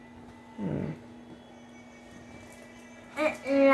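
A mostly quiet room with a faint steady hum, broken by a short falling vocal sound about a second in and a brief voice near the end.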